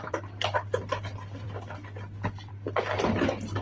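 A spoon stirring flour in a plastic mixing bowl: irregular soft scrapes and taps, getting busier about three seconds in.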